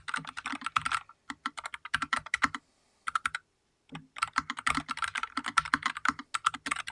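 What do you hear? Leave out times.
NuPhy Air60 low-profile mechanical keyboard being typed on: runs of fast keystrokes broken by short pauses.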